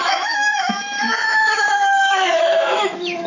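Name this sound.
rooster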